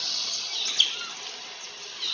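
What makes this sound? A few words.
animal calls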